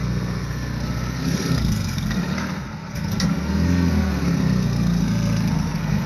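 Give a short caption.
Suzuki Samurai's four-cylinder engine driving up a rocky wash toward the listener, revving up and easing off again and again as it picks its way over the rocks.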